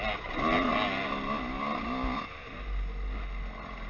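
Dirt bike engine heard from on board, revving up and down in quick sweeps through tight turns. The engine noise falls away about two and a half seconds in, leaving a low rumble.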